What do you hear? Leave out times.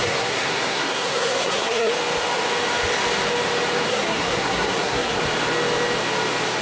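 Steady whir of the cooling fans on GPU mining rigs running, with a few steady tones running through the noise.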